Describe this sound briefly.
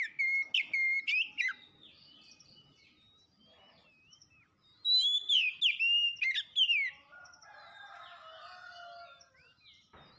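Oriental magpie-robin (kacer) singing in full voice.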